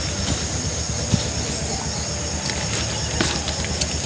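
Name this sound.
pouring water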